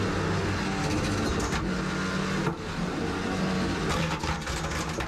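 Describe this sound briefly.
A 3 lb combat robot's weapon motor whining while it drives into and batters broken coffee-maker parts.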